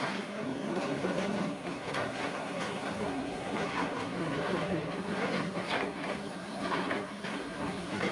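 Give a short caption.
Kobelco hydraulic excavator's diesel engine running steadily under load while it loads sand and stone into a steel dump truck, with frequent irregular clatter and knocks of rock and the bucket striking the truck body.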